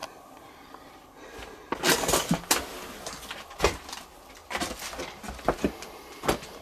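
Footsteps crunching and rustling over debris and loose newspapers on a rotting floor, irregular steps starting about one and a half seconds in.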